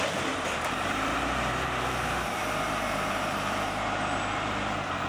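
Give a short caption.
Diesel wheel loader running under load as its bucket pushes down brick walls, with masonry and rubble crashing and clattering.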